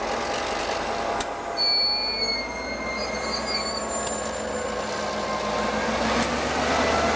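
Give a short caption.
KiwiRail DC class diesel-electric locomotive pulling a suburban passenger train away from the platform: the engine powers up from idle with a rising whine.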